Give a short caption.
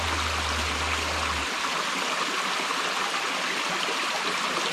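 Shallow mountain creek running over rocks in small cascades, a steady rushing flow.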